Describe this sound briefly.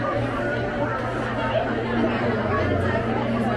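Crowded bar room full of people chatting, many voices overlapping in a steady babble.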